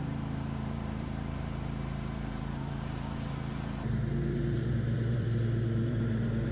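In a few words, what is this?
compressor, ride-on mower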